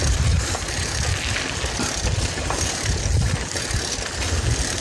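Bicycle rolling along a dirt road: low wind rumble on the phone's microphone, with tyre and frame noise and a few light ticks.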